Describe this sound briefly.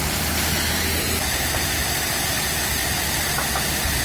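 High-pressure washer spraying water: a loud, steady hiss of spray.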